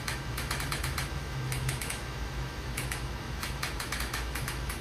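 Light, quick typing clicks in several short runs with pauses between them, over a steady low hum.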